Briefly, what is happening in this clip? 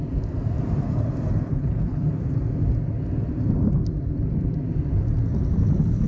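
Steady low wind rumble buffeting the microphone while cycling along a road.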